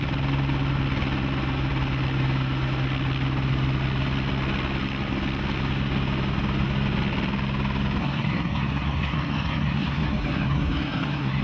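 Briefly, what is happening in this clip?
Helicopter engine and rotor heard from inside the cabin as the helicopter lifts off and climbs.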